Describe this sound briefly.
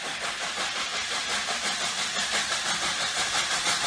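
LNER A4 Pacific steam locomotive Bittern pulling away, its three-cylinder exhaust beating rhythmically and getting steadily louder as it comes up to and passes close by.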